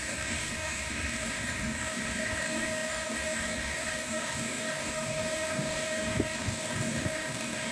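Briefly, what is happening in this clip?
Cylindrical grinding machine running on a steel spindle shaft.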